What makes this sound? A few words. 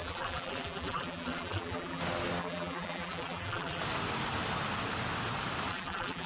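traffic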